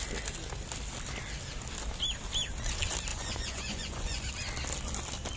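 Birds chirping in a quick run of short, arching calls starting about one and a half seconds in, over a steady low rumble, with a sharp click near the end.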